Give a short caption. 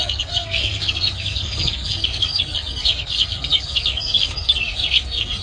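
A brood of chicks peeping: a dense chorus of high, overlapping peeps, each falling in pitch.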